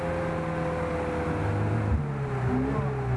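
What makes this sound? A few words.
car engine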